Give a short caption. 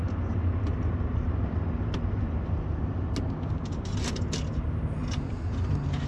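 A steady low mechanical hum, with scattered sharp clicks and rustling as gloved hands push wire connectors onto a rooftop unit's control board.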